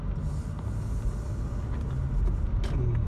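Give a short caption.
Car cabin noise while driving.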